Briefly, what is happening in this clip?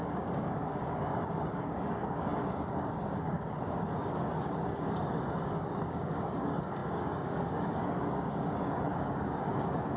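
Steady road noise heard from inside a vehicle travelling at highway speed: engine rumble and tyre noise.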